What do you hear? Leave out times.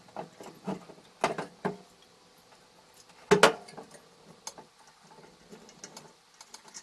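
Irregular metal clicks, clinks and knocks as a lawnmower-blade lamp's metal base and reel are handled on a steel workbench while the lamp flex is threaded and a screwdriver works inside the base. A few sharper knocks stand out.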